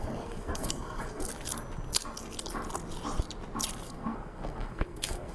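Close-miked mouth sounds of eating a soft filled bread bun: biting and chewing with wet, irregular smacks and clicks, several a second.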